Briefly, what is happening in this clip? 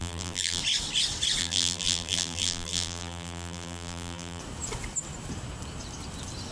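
Birds chirping faintly now and then over steady outdoor background noise.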